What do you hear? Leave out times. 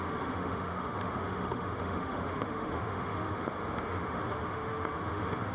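ATV (quad bike) engine running steadily under way, with a few sharp knocks scattered through.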